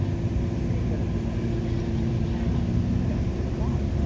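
Steady low vehicle rumble with a steady hum running through it.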